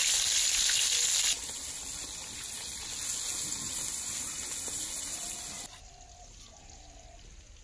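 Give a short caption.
Pieces of japani puti fish sizzling in hot oil in an iron kadai, with a few clicks and scrapes of a steel spatula.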